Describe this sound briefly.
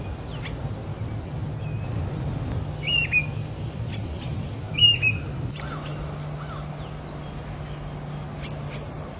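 Tufted titmice calling.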